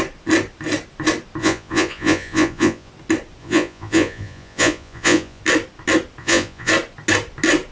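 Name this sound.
razor blade scraping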